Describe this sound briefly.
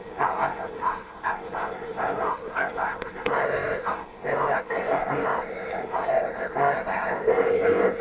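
Greyhounds yelping and whining as their handlers hold them back. Short, quick yelps come first.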